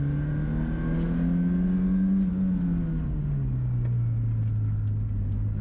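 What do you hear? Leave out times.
Porsche 944's inline-four engine under hard driving on an autocross course.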